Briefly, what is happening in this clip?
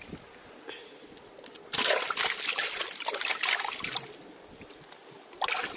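Water splashing and sloshing as a string of caught fish on a rope stringer is moved about in shallow water among rocks. It comes in bursts.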